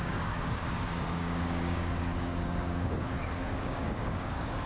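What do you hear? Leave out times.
Engine and road noise of a moving bus heard from inside.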